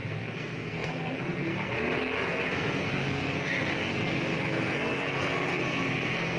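Spiral dough mixer running: a steady motor hum with a whirring noise that grows louder about one and a half seconds in.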